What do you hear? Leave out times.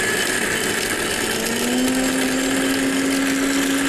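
Silver Crest multifunction blender running at high speed, grinding soda-bottle glass into powder: a loud, steady grinding rattle of glass against the jar with many small clicks.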